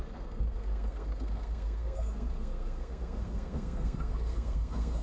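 Off-road 4x4 vehicle running, a steady low engine rumble.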